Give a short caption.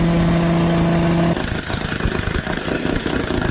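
Loud power tool running on site.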